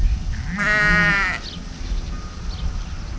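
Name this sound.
sheep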